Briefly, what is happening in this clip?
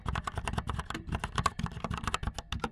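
Fast typing on a mechanical keyboard with red linear switches.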